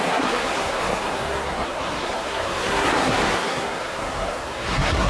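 Small waves washing onto a sandy bay shore, with wind buffeting the microphone about four and a half seconds in.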